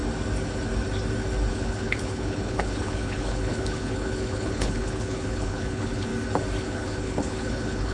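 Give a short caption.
Pot of chicken curry simmering after water was added, bubbling softly over a steady low hum, with a few faint clicks.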